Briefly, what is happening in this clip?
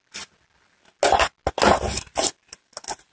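Metal ladle clinking and scraping against the side of a metal pressure cooker as mashed tomato is spooned in.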